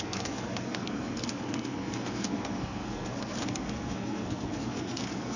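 Plastic card dabbing into a jar of black paint and scraping across a paper journal page: light scattered clicks and scrapes over a steady low hum.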